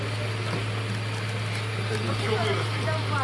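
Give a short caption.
A car engine running with a steady low hum, with faint voices in the background.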